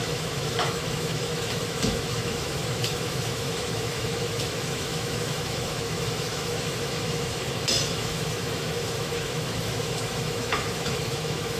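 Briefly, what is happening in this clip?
Beef strips sizzling in a frying pan.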